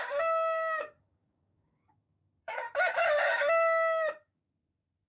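A rooster crowing twice, each crow rough at first and then ending on a long held note, about three seconds apart.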